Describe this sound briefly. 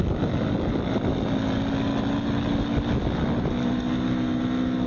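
Dirt bike engine running hard at speed, its pitch falling as it slows for a bend and rising again as it speeds up, under heavy wind noise on the microphone.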